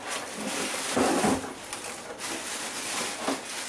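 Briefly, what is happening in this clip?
Cardboard box and its packing rustling and scraping as the person reaches in and handles the contents.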